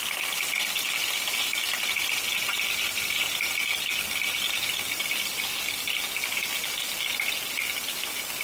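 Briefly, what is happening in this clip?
Chopped green chillies frying in hot oil in a nonstick wok.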